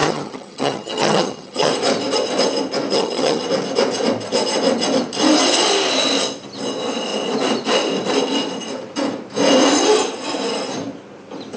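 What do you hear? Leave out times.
Hand file rasping along the cut wire ends of welded wire mesh, smoothing off burrs, in repeated strokes with short pauses, the mesh wires ringing faintly.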